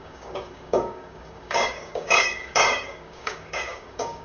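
Flat metal hand grater knocking and scraping against a stainless steel bowl while potatoes are grated, about eight metallic clinks and short rasping scrapes with the bowl ringing briefly after each.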